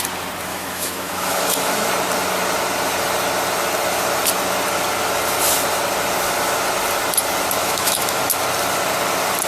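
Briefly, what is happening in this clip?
Metal spring clamps on a sewing template clicking and snapping as they are pressed shut by hand, with light metallic rattles.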